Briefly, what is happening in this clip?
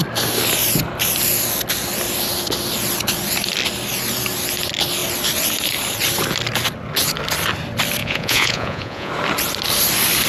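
Aerosol spray paint can fitted with a wide-stroke BIG Shotty ULTRA cap, hissing as it sprays paint onto a wall. It goes in bursts, stopping and starting many times.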